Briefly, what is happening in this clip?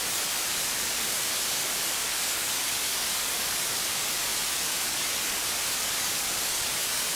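Loud, steady static hiss like white noise, strongest in the high end, with no change in level or character.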